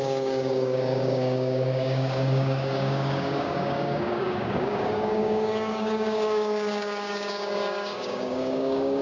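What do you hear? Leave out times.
Porsche 962 Group C race car's turbocharged flat-six at racing speed. The engine revs up through the gears and drops in pitch again on lifting off and braking for corners, again and again as the car goes round.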